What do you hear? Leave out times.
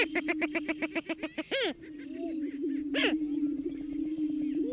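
Prairie chickens calling: a steady low drone of air-sac booming throughout.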